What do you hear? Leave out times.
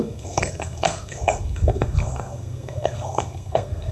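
Labrador puppy chewing and smacking its mouth.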